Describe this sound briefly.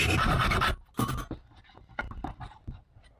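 Hand saw cutting a wooden strip clamped in a bench vise: four runs of quick back-and-forth saw strokes with short pauses between them.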